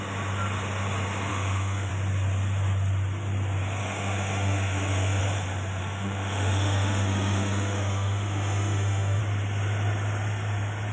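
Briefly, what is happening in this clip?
Diesel trucks and cars driving past on a hill road: a steady low engine drone with tyre noise that swells and fades as each vehicle goes by.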